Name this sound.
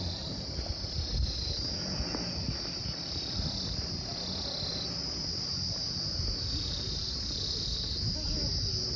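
insects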